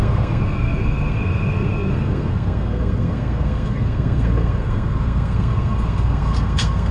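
Steady low rumble and hum of a commuter train standing at a station platform, with a brief high steady tone about half a second in and a single sharp click near the end.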